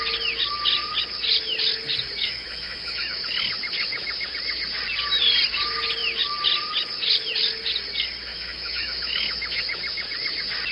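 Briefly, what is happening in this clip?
Nature ambience of birds chirping and insects trilling, laid over the picture as a loop.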